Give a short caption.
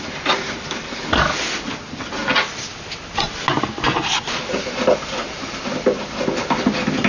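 Hand screwdriver turning screws out of a combo amp cabinet's particle-board panel: small scattered clicks, scrapes and rubbing.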